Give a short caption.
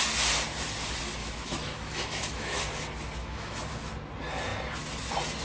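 Broom sweeping a floor: a few brushing swishes of the bristles, over a steady low hum.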